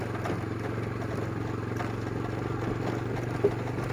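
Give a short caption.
Small motorcycle engine running at a steady low speed while riding, a constant hum.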